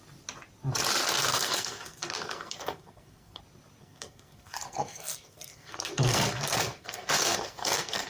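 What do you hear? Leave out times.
Plastic bag of popcorn crinkling in several irregular bursts as a hand rummages in it, with popcorn being chewed in the quieter gaps.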